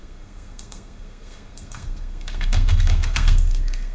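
Computer keyboard: a few scattered clicks, then about halfway in a quick, louder run of keystrokes with low thuds as a terminal command is typed.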